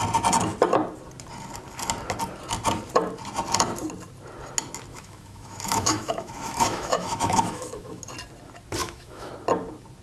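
Bench chisel paring the bottom of a housing joint in oak, hand-pushed strokes scraping and slicing off shavings while the depth is fine-tuned. The strokes come in bunches with short pauses between.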